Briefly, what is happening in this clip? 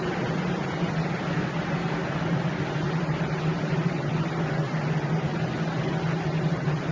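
Steady machine hum and rushing noise of a spray-painting robot cell. Over it.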